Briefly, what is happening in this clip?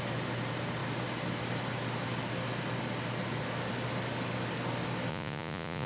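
Steady rush of ventilation and fan noise with a constant low hum, unchanging throughout; no separate mechanical movement stands out above it.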